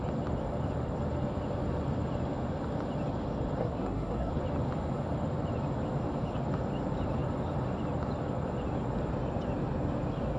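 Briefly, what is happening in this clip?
Outdoor field ambience: a steady high insect drone and faint, scattered small-bird chirps over a low, even rumble.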